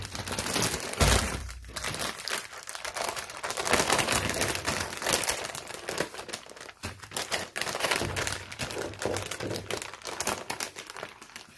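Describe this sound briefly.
Small plastic bags of diamond-painting drills crinkling as they are handled and laid down one after another.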